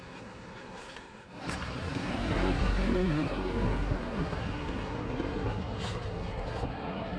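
Steady rumble of a small vehicle travelling over a dirt track, with wind on the microphone. It starts suddenly about one and a half seconds in, after a quieter stretch.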